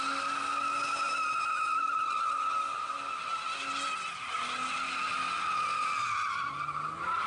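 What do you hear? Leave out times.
Holden VN Commodore's 3.8-litre Buick V6 held at high revs in a burnout, the rear tyres spinning and squealing continuously. The revs and the squeal dip and climb back several times.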